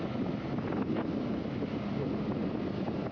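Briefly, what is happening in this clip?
Steady wind rush on the microphone of a Honda CBR150R motorcycle riding at road speed, with the bike's running mixed in underneath.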